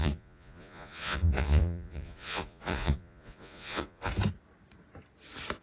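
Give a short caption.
Pokémon trading cards being slid over one another and flicked through by hand: irregular short papery swishes and rubs.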